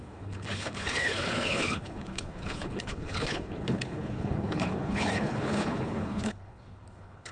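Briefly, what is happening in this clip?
Cordless drill running under load, its bit cutting into the car's front body metal for a hood pin mount.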